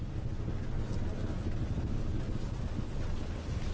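Steady low rumble of the Falcon 9 first stage's nine Merlin engines in full-thrust ascent, as carried on the launch broadcast audio.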